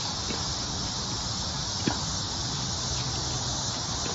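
Steady, high-pitched chorus of insects from the surrounding trees, with a few sharp knocks of tennis balls on the courts. The clearest knock comes about two seconds in.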